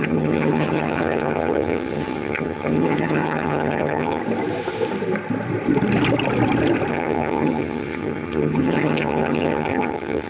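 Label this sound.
water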